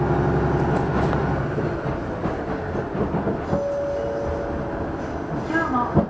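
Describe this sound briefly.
Running sound heard inside a KiHa 110 series diesel railcar.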